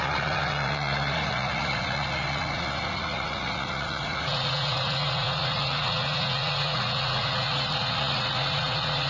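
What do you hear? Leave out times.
Sonalika mini tractor's small diesel engine running steadily under load as it drags a tillage implement weighted with riders through the soil.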